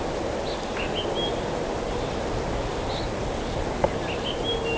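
Outdoor riverside ambience: a steady background hiss with a few faint, short bird chirps scattered through it, and a single sharp click about four seconds in.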